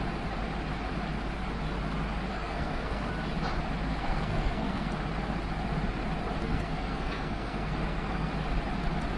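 Steady background noise with a low hum, nearly as loud as the speech around it, and a few faint clicks.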